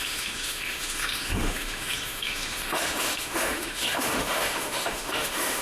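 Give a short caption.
Battered chicken pieces deep-frying in a pot of hot sunflower oil.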